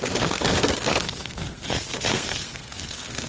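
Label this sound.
wind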